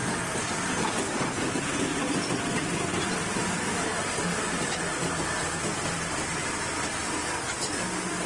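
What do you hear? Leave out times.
Steady diesel engine and vehicle noise: a Komatsu PC120-5 excavator's engine running close by, mixed with road traffic.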